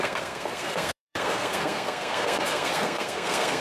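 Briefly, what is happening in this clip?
Steam train running with evenly repeating beats.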